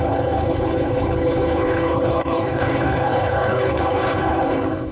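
Diesel freight locomotive's multi-chime air horn blowing one long sustained chord over the low rumble of the passing train. The horn cuts off abruptly near the end, and the rumble carries on.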